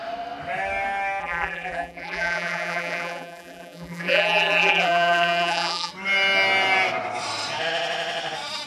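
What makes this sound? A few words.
bleating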